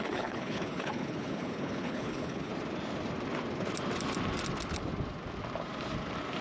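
Fabric rustling and handling clicks as a surfboard in a camouflage board sock is pulled out of a car's boot, with a cluster of sharp clicks about three and a half seconds in, over a steady outdoor rumble.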